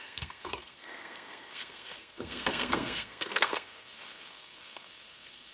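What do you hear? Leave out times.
Butane soldering iron being handled with a few clicks and knocks.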